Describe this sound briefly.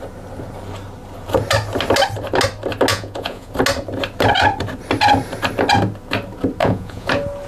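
A clamp being fitted and tightened onto a chair leg held in a vise.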